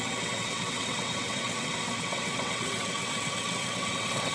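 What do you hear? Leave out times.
KitchenAid stand mixer's motor spinning up.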